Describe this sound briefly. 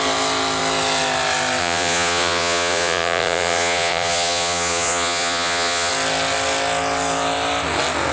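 Pro stock mini truck's engine running at high revs under load on a pull.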